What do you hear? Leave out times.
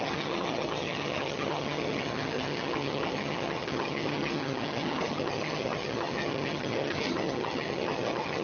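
Train running on track, a loud steady rumble full of rapid clickety-clack from wheels over rail joints.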